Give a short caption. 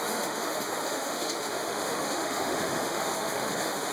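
Hailstorm: hail falling hard, a dense, steady patter of hailstones hitting the ground.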